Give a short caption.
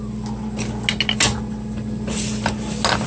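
Kitchen work sounds: scattered knocks and clatters of dishes, pans and utensils being handled, over a steady low hum.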